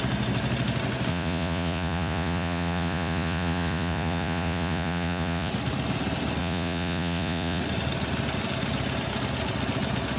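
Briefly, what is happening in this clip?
Motorcycle engine idling steadily, with no revving.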